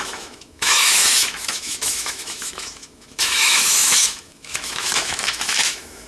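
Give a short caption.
A freshly honed plane blade slicing a sheet of paper to test its sharpness.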